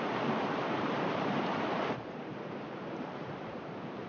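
Creek water rushing over rapids: a steady, full noise that drops suddenly to a quieter water sound nearly two seconds in.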